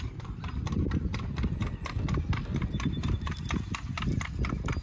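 Hooves of a Paso Fino gelding striking asphalt as it is ridden at its smooth four-beat gait: quick, evenly spaced hoofbeats.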